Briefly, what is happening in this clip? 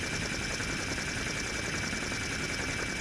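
Helicopter rotor and turbine heard from on board: a rapid, steady beating of the blades with a steady high whine over it.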